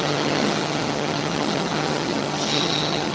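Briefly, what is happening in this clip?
São Paulo Metro Line 1 subway train running out of the underground station into the tunnel: a loud steady rumble of steel wheels on rail, with scattered clacks and a few brief high wheel squeals.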